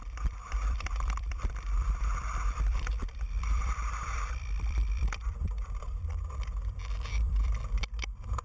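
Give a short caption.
Wind buffeting and rumbling on the microphone of a camera mounted on a mountain bike riding fast down dirt singletrack, with the bike rattling and knocking over bumps.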